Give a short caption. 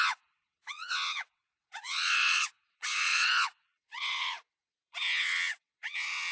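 Monkey calling.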